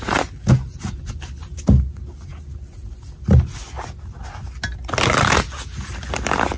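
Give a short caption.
A tarot deck handled on a newspaper-covered table.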